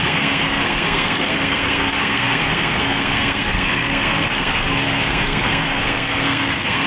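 Steady hiss and low hum, with scattered light metallic clicks from a small wrench tightening the cable bolt on a bicycle V-brake arm, most of them in the second half.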